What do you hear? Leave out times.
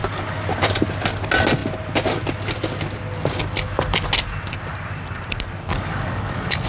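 Scattered clicks, knocks and rustling of someone rummaging through a car, searching for its warning triangle. A low steady hum runs underneath.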